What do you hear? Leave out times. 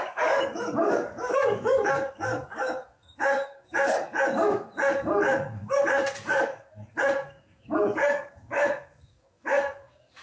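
Dog barking over and over.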